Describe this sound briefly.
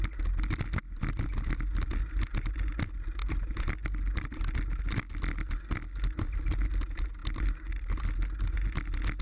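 Continuous low rumble and wind buffeting on a mountain bike's handlebar-mounted action camera as it rides a rough dirt singletrack, with frequent knocks and rattles as the bike jolts over the ground.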